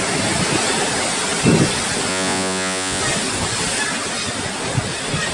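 Steady rushing of moving water, with wind buffeting the microphone in low thumps, the strongest about one and a half seconds in.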